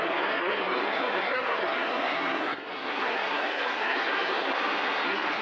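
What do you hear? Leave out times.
Boeing 737-800's CFM56 jet engines running loudly as the airliner rolls along the runway.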